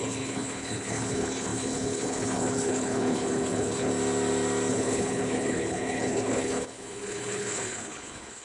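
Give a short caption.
Jigsaw mounted upside down under a homemade saw table, starting up and running steadily while a thin plywood sheet is cut.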